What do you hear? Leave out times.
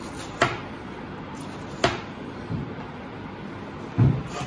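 A blunt butter knife working along a coral trout on a towel-covered bench.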